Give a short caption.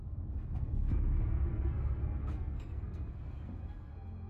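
Steel gates and bars of a livestock squeeze chute clanking and sliding as they are worked, over a steady low engine hum.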